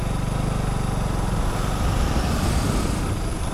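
KTM Duke 200's single-cylinder engine running steadily at cruising speed, with wind rumbling on the microphone from about a second in.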